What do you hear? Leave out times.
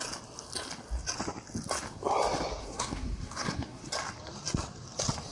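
Footsteps on a gravel and sandy path at a steady walking pace, a regular run of short scuffs and crunches.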